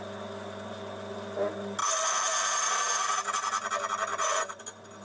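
Key-duplicating machine's motor running with a steady hum. About two seconds in, the cutter bites into the key blank with loud harsh grinding and scraping for about two and a half seconds, cutting the notch for the second pin at depth 6, then the motor hums on.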